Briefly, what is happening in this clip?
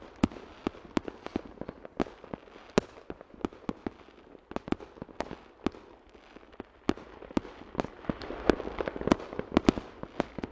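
Fireworks rockets and firecrackers going off.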